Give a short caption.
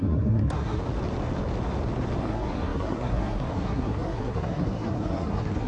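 Wind rushing over a camera on the roof of a moving car.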